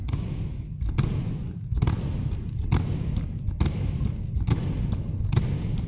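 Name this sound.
foot stamping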